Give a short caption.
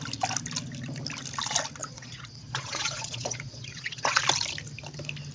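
Water splashing and dribbling in irregular bursts as a kitten is washed by hand in warm water.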